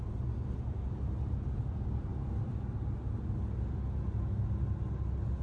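Steady low rumble of a car driving at motorway speed, tyre and engine noise heard from inside the cabin.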